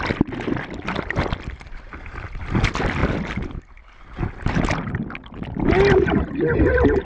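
Water splashing and sloshing around a camera dipping in and out of the surface, with repeated sharp splashes and gurgling. Near the end come a few short wavering tones.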